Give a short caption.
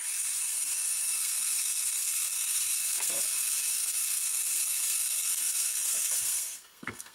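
Lego Technic 8109 Flatbed Truck's small electric motor whirring through its plastic gear train, working the tilting flatbed.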